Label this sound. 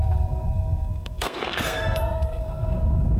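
pistol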